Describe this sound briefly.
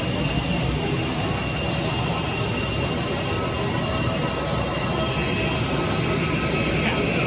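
Steady jet aircraft noise on an airport apron: a constant high whine over a low rumble, with no rise or fall.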